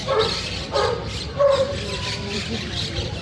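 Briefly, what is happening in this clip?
Small birds chirping in the trees over a silent crowd outdoors.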